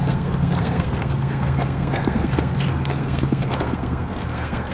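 Gloved hands working wires and a spade connector onto a heat pump's contactor terminal: scattered small clicks and taps. A low steady hum underneath stops about three seconds in.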